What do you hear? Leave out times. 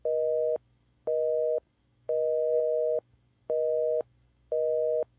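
Telephone busy signal.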